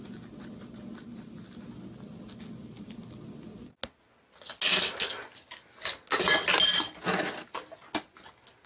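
A metal spoon clinking and scraping against a ceramic cereal bowl and mug on a wooden table, in several short clattering bursts over the second half. Before that there is only faint low background noise.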